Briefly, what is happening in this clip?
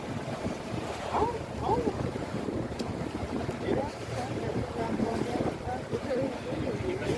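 A boat running on open water, with wind buffeting the microphone and a jumble of voices throughout.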